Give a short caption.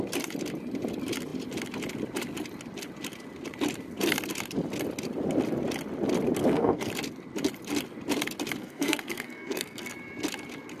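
Mobility scooter rolling along a sidewalk, its front basket and body rattling and clicking over the pavement.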